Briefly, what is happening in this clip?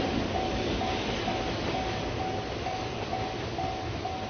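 An electric train passes.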